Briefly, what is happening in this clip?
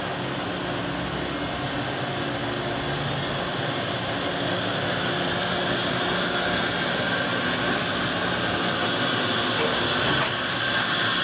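Matsuura MC-660VG CNC vertical machining center powered up and running.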